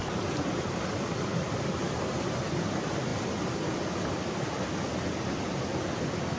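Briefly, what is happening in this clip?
Shallow rocky stream rushing over stones, a steady, even water noise.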